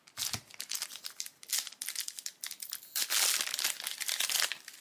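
Foil trading-card booster-pack wrapper crinkling and crackling as it is handled, densest and loudest near the end.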